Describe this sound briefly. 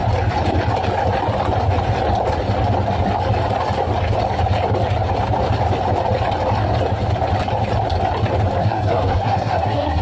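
An engine running steadily at an even speed, with a fast, even pulsing.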